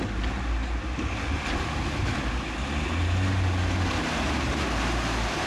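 Four-wheel drive's engine working at low speed as the vehicle climbs over a log, with a few knocks near the start and a steady rushing noise. The engine pulls harder about two and a half seconds in.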